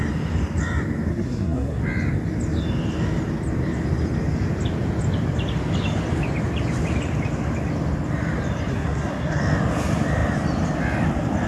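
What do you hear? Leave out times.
Crows cawing, short calls repeated at intervals, over a steady low rumble.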